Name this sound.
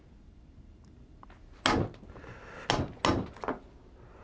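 saw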